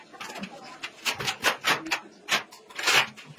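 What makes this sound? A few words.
scraping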